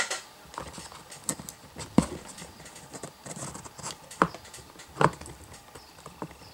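Scattered light clicks and knocks from handling video cables and plugs on an LCD driver board, irregularly spaced, the loudest about one and a half and four and a half seconds in.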